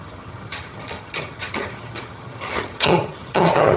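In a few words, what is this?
tableware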